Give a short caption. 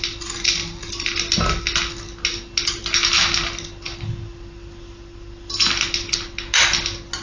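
A plastic spoon scraping and tapping inside a glass bowl as ingredients are scooped into a pressure cooker. It comes in short scraping, rustling runs.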